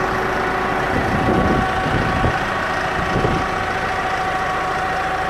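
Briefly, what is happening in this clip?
Tractor diesel engine idling steadily, with a constant whine over the running.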